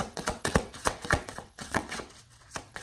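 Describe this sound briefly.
A deck of oracle cards shuffled by hand: a quick run of crisp card-on-card clicks and flicks.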